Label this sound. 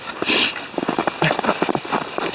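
footsteps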